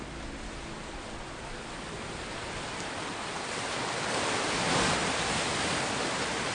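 Ocean surf breaking on the shore, a steady wash that swells to its loudest about four and a half seconds in and then eases.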